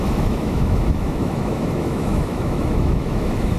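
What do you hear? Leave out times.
Atlantic surf breaking on rocks offshore, a steady rushing wash without single standout crashes, with a low rumble of wind buffeting the microphone.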